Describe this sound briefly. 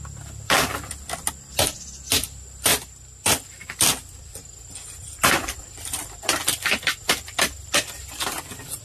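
A machete chopping and splitting bamboo.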